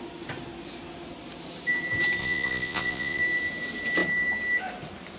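Docklands Light Railway train door tone: one steady high beep lasting about three seconds, starting about one and a half seconds in, as the sliding passenger doors open, with a couple of clicks from the door mechanism.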